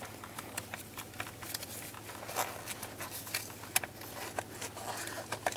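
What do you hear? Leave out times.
Scattered light clicks and knocks of a plastic EVAP purge solenoid valve being wiggled loose from its engine mounting and lifted out past hoses by a gloved hand.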